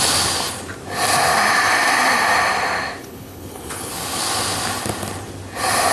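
A man breathing deeply and slowly in and out: four long breath sounds with short pauses between them.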